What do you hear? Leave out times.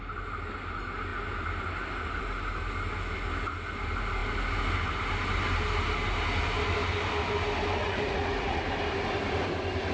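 Two diesel-electric locomotives, a G class and an XR class, running light engine with no wagons.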